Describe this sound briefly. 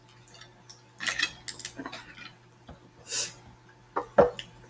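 Scattered light clinks and brief wet noises: a plastic spoon stirring and scooping in a glass bowl of sauce and mussel shells being handled.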